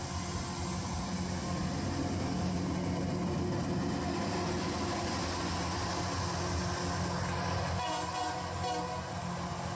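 Loram rail maintenance train passing at close range: a steady, loud rumble of its diesel power units and wheels on the rail. A short pitched sound rises over it about eight seconds in.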